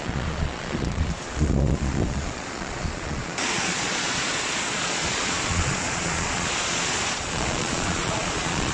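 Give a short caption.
Fast mountain stream rushing over rocks.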